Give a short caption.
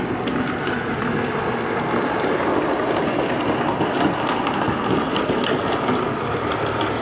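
Model railway train running along the track.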